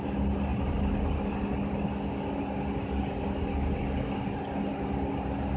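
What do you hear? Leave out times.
A steady mechanical hum with a constant pitch and a low rumble beneath it.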